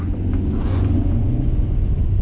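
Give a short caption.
Steady low rumble of a car driving, heard from inside the cabin.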